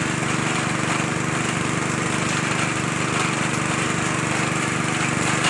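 Small engine of a machine well-drilling rig running steadily at a constant speed while it drives the drill into the borehole.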